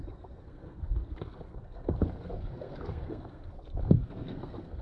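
Canoe paddle strokes: the blade dipping and pulling through the water about once a second, the sharpest stroke about three and a half seconds in, over a light rush of wind on the microphone.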